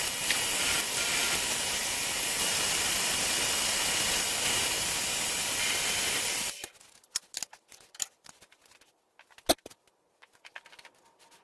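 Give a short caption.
Workshop handling sounds: scattered clicks and knocks of metal parts and tools.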